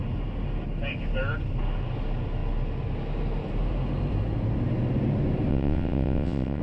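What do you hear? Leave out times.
Kenworth T800 dump truck's diesel engine running, heard from inside the cab, its note rising and falling as the truck moves slowly through city traffic.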